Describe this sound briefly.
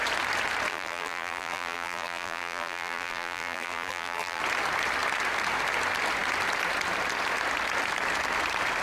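Large concert audience applauding steadily, a dense, even clatter of many hands clapping.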